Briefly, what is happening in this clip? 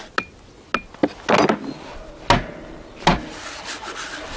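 Stihl chainsaw running at high speed.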